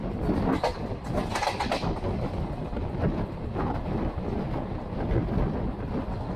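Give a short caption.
Running noise of a moving passenger train heard from a coach window: a steady rumble of wheels on the rails with a rush of wind, broken by a few louder knocks.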